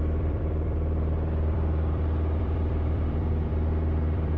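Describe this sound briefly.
Piston engine and propeller of a two-seat, high-wing light aircraft, heard inside the cabin. It runs at low power while taxiing.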